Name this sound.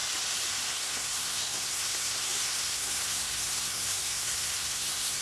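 sizzling chicken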